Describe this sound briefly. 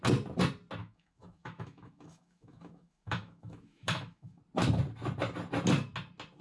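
Short clusters of knocks and rustles from hands working close at a threaded pipe fitting, winding PTFE tape onto its threads.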